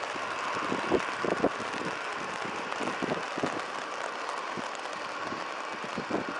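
Airbus A320 jet engines running at taxi power, a steady whine, over the hiss of heavy rain, with scattered soft taps of drops close by.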